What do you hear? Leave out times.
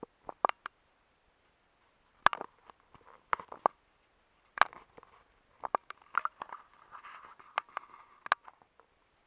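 Footsteps crunching and scuffing on gritty rock while climbing over boulders.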